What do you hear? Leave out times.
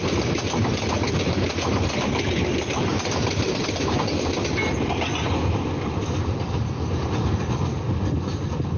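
Container freight train's loaded flat wagons rolling past at close range: the wheels running over the rails make a loud, steady rumble.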